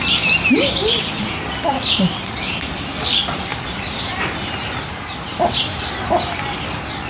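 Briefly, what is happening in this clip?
Birds chirping in the background, many short high chirps in quick succession.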